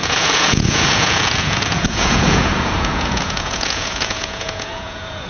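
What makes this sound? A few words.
fireworks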